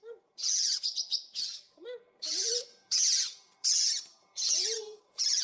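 Young parrotlets giving harsh, raspy begging calls over and over, about one and a half a second, while being hand-fed.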